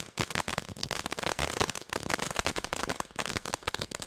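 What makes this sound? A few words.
firework fountain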